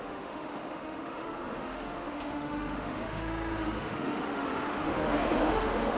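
A car driving past on the street, growing louder to a peak about four and a half to five and a half seconds in, then beginning to fade.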